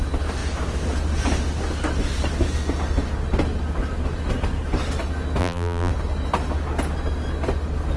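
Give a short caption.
Passenger train running along the track, heard from an open vestibule between cars: a steady low rumble with irregular clicking and clatter from the wheels on the rails.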